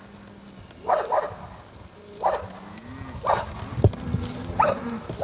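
A cattle herd coming in at a call, lowing, with ranch dogs barking among them: a series of short calls about once a second.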